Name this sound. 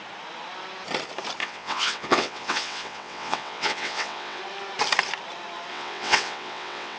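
hoe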